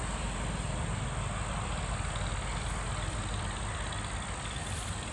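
Steady outdoor background rumble with a soft hiss and no distinct events, like distant traffic; a thin steady high tone runs through it.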